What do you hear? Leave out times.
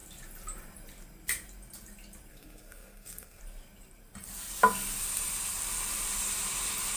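Chicken frying in hot oil in a ridged pan.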